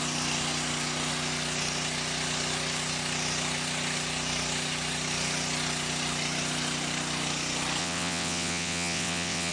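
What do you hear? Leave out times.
Ferrex petrol pressure washer running steadily, its engine note under the hiss of the high-pressure spray jet on the pavers.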